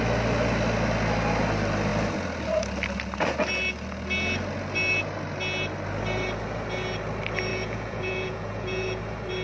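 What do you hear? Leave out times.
TATA backhoe loader's diesel engine running steadily under load while working earth with its front bucket.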